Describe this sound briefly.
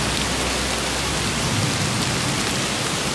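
Steady rain falling, with low thunder rumbling under it now and then.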